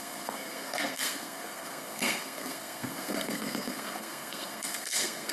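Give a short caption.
Cable plugs being pushed into the panel sockets of a homemade speaker built in a metal tin, with the tin being handled: scattered sharp clicks and small knocks.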